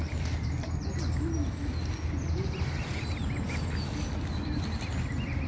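Pond ambience: a steady low rumble with a few soft duck calls and scattered high, quick bird chirps.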